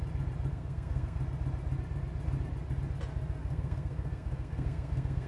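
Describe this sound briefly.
Motorcycle engine running at a steady cruise, a loud, even low rumble heard from on the bike while riding.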